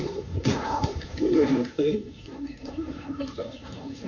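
Goats bleating: a series of short, wavering calls, with two sharp knocks in the first second.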